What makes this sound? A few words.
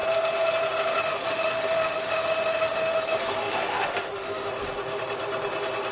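milling machine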